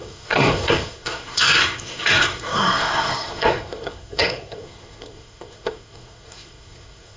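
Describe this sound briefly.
Metal hand tools clinking and knocking against a lathe's drive pulleys and shaft as set screws are worked and the drive is reassembled. Scattered sharp clicks and clanks.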